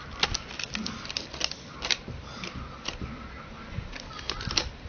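Cocker spaniel puppy chewing a piece of clear plastic: irregular sharp crinkles and crackles as the plastic is bitten and crushed.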